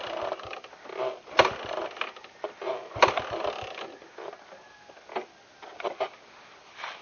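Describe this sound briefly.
Irregular mechanical rattling on a moving motorcycle.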